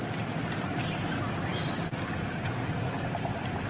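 Steady ambient noise of a large airport terminal concourse, with a low rumble and a few faint, short high chirps.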